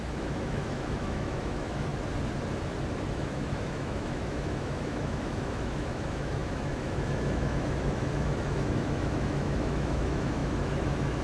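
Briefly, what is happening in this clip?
Steady rush of running and splashing water from a banana washing tank.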